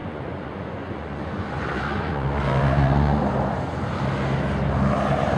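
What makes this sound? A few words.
locomotive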